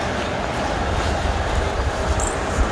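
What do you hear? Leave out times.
Uneven low rumble of wind and handling noise on a hand-held microphone, over a faint steady hum.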